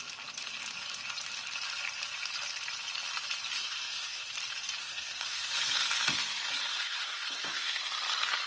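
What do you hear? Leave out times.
Salt-marinated mackerel frying in olive oil in a covered pan, sizzling steadily.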